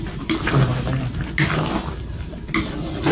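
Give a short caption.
A wooden spatula stirs beef in a thick, glossy sauce in a metal wok, giving wet sloshing and squelching.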